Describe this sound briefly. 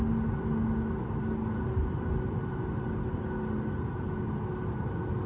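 Boeing 737 MAX 8's CFM LEAP-1B jet engines and rushing air heard from inside the cabin: a steady loud roar with a hum that slowly drops in pitch.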